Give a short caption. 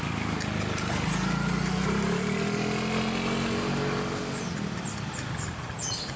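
Passing road traffic: motor vehicle engines swelling and fading several times, their pitch rising and falling, with short high bird chirps over them.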